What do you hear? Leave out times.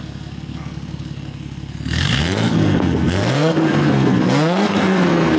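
Mercedes-Benz W124 260E's 2.6-litre M103 straight-six idling through a 3-inch stainless straight-through exhaust with no resonators.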